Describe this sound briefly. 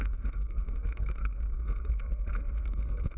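Steady deep wind rumble on the microphone of a camera riding on a mountain bike, mixed with tyre noise and frequent small rattling knocks as the bike runs over a rough dirt and gravel track.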